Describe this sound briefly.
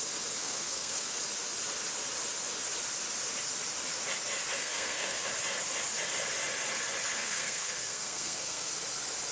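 Dry ice blasting gun firing a continuous jet of compressed air and dry ice pellets at a car's plastic wheel-well liner: a steady, loud hiss.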